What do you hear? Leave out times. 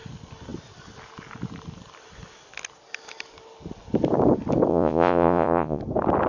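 Strong wind buffeting the camera microphone in gusts, with short rumbling blasts.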